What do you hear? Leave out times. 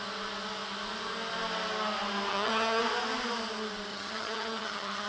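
JJRC X1 quadcopter's brushless motors and propellers buzzing steadily in flight.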